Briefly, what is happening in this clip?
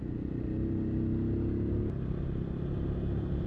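Motorcycle engine running steadily.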